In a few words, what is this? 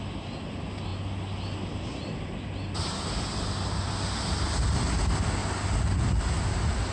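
waterfall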